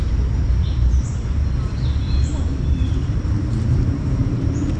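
Outdoor woodland ambience: a steady low rumble with scattered short bird chirps above it.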